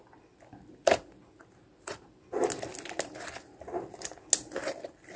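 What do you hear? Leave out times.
Homemade PVA-glue slime with foam beads being pressed and kneaded by hand, giving faint wet clicks and pops. A few scattered clicks come first.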